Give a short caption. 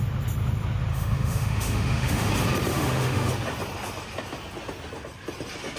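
Passenger express train running through at speed behind a GE U20 diesel-electric locomotive.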